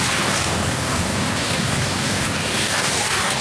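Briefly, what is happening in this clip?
Sea waves and wind, recorded from a boat on open water, with wind buffeting the microphone.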